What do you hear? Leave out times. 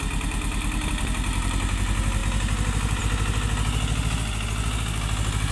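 Diesel farm tractor engine running steadily under load as it pulls a loaded trolley through soft mud.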